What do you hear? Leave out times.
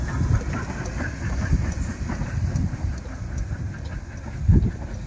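Beyer-Garratt NG/G16 narrow-gauge steam locomotive moving off: steam hiss and chuffing.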